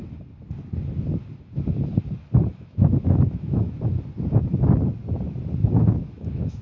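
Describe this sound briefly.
Gusty wind buffeting the microphone, a low rumbling noise that surges and drops in irregular gusts with brief lulls.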